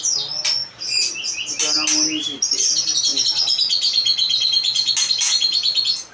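White-rumped shama (murai batu) singing in full voice: quick runs of high, rapidly repeated notes, a long even trill in the middle, then a lower, steady trill near the end, with a few sharp clicks.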